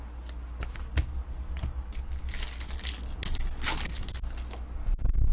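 Trading cards being flipped through and a foil trading-card pack wrapper crinkling in the hands: irregular clicks and short rustles, the loudest about two and a half and three and a half seconds in, over a steady low hum.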